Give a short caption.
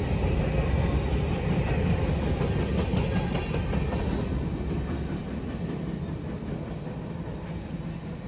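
Freight train of covered grain hopper cars rolling past close by: a steady rumble of steel wheels on the rails with some clicking.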